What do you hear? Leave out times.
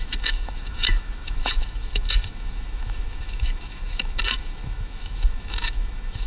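Hand pick chopping and scraping into dry, sandy soil and roots: a string of short, sharp strikes and scrapes.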